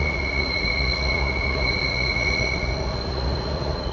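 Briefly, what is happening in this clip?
SEPTA Broad Street Line subway car (Kawasaki B-IV) running, heard from inside the car.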